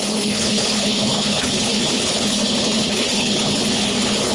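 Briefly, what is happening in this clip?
Chopped tomatoes sizzling as they fry in a pot on a gas stove, stirred and scraped with a plastic spoon.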